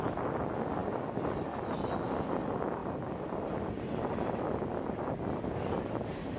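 Freight train cars rolling steadily across a long river trestle: a continuous rumble with a few faint, brief high-pitched wheel squeals.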